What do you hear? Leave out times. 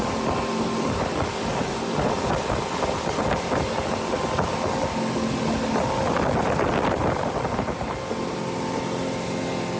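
Motorboat engine running steadily at cruising speed, a loud constant drone with several steady tones.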